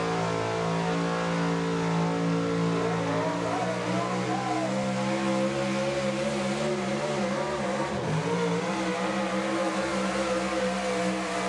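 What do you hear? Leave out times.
Four-wheel-drive pickup truck's engine running hard at high revs under full load, pulling a weight-transfer sled. The pitch holds mostly steady with small dips.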